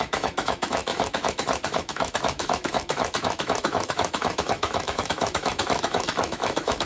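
A deck of tarot cards being shuffled in the hands: a rapid, steady run of soft card slaps and flicks, about ten a second.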